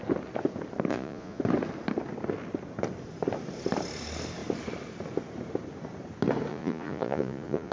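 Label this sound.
fireworks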